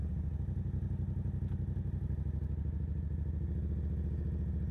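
Motorcycle engine running steadily at low revs as the bike rolls slowly, its firing pulses even throughout.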